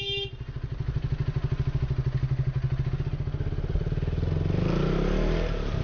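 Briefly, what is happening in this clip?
KTM Duke 200's single-cylinder engine running at low speed in a slow, pulsing beat.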